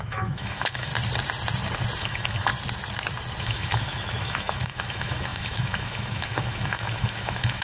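Eggs frying in a pan on a wood stove: a steady sizzle with frequent sharp pops. It starts about half a second in and cuts off shortly before the end.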